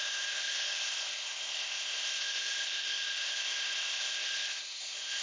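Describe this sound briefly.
Electric drill driving a homemade mini lathe, running with a steady whine, while a flat file rasps against the spinning horn ramrod tip in repeated strokes to shape its decoration.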